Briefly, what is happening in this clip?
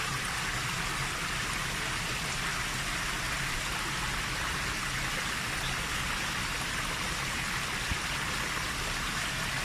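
Rushing white water pouring out below a reservoir's overflowing spillway, a steady rushing noise.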